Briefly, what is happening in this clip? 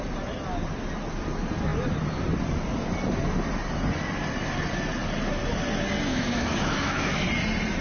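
Steady street noise of a slow-moving car engine and road traffic, with indistinct voices among a walking group.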